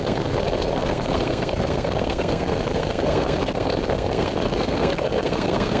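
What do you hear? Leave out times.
Honda Silver Wing scooter cruising steadily at highway speed: an even engine drone under a rush of wind and road noise, with no change in speed.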